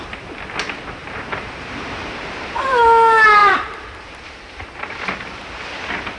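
Seal pup calling: one drawn-out call about a second long in the middle, falling slightly in pitch at the end, after a brief falling call right at the start. A few faint clicks and rustles come in between.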